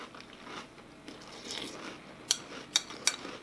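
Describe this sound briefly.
Metal spoon clinking against a bowl and crunchy Cookie Crisp cereal in almond milk being chewed, in quick, irregular clicks and crunches.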